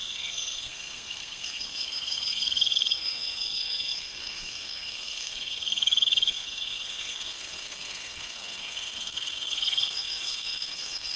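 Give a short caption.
Crickets chirping in a steady repeating pattern.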